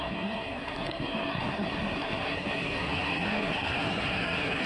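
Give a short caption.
E5-series Shinkansen running through the station at speed without stopping.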